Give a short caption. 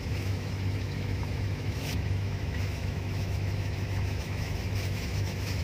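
Beef pasanday and its leftover oil sizzling faintly and steadily in a hot wok, with a steady low hum underneath.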